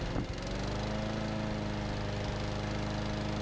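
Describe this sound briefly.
Honda HR21 lawnmower's single-cylinder four-stroke engine just after a cold start with the choke on.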